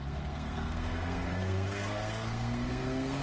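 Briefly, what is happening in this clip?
Toyota Starlet KP61's four-cylinder engine heard from inside the cabin, loud through an exhaust still waiting for its muffler.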